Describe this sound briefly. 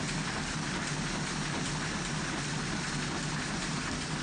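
Web printing press with folder running.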